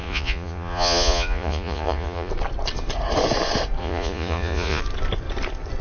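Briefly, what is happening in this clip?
Close-miked mouth sounds of eating spicy stir-fried noodles: wet chewing and mouth clicks throughout.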